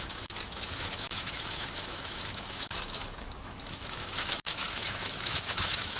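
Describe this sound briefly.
Thin disposable plastic gloves crinkling and rustling as hands lay perilla leaves and fillings on rice and seaweed and roll the gimbap.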